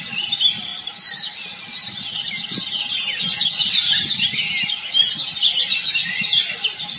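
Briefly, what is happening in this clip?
A dense chorus of many songbirds singing from the woodland, overlapping chirps and trills throughout, over a faint low background rumble.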